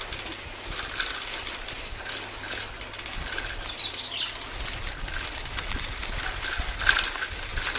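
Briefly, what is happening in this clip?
Bicycle freewheel clicking as the bike rolls along a rough dirt and sand track.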